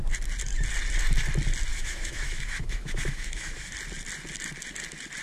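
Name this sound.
wind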